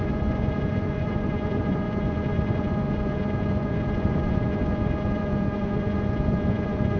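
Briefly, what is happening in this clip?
Small multirotor drone's motors and propellers humming steadily at one constant pitch, with a rushing noise underneath, heard from the camera carried on the drone.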